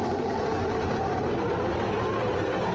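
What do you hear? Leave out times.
A field of winged sprint cars' V8 engines running low and slow at pace.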